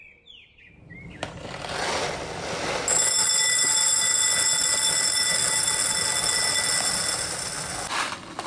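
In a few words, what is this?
pouring beans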